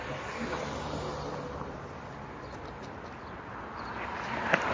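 Road traffic: cars going by on the street, a swell of tyre and engine noise near the start and another building toward the end, with a single sharp click in between.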